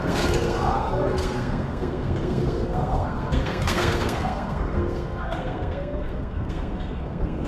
Soundwalk on Hastings lovely 'new' minimalist pier, inside the arcades and out onto the Pier itself. Recorded with a Marantz PMD661 with Lom Usi Pro mics. Mounted inside a backpack with mics poking through top with a 'dead kitten' style wind cover for stealth purposes.
Bank Holiday Weekend, 2019